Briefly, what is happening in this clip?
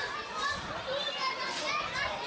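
Many children's voices chattering and calling out at once, a steady babble with no single voice standing out.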